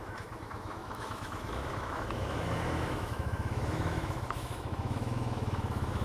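Hero XPulse motorcycle engine running on the move, growing louder from about a second in as it pulls harder.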